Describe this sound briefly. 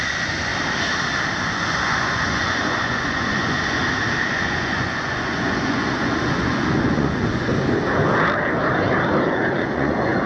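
Jet engines of the Boeing 747 Shuttle Carrier Aircraft running as it rolls along the runway.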